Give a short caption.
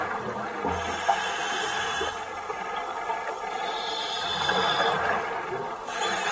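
Underwater sound of a scuba diver breathing through a regulator.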